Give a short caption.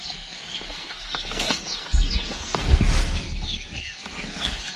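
Dense dawn chorus of many birds chirping.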